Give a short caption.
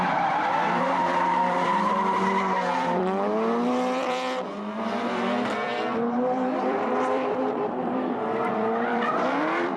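Several drift cars sliding together, their engines revving up and down again and again over squealing tyres.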